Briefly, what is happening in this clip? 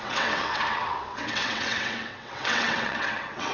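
A gym weight machine being worked through repetitions.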